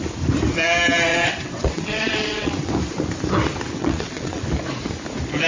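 Ewes bleating while feeding on hay and corn: two clear bleats about one and two seconds in, a fainter one in the middle, and a loud one starting near the end, over a low rustle and clicking of hay.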